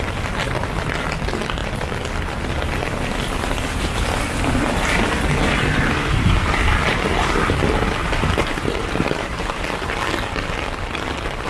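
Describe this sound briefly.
Rain pattering on a clear umbrella overhead: a dense, steady patter of drops with a hiss.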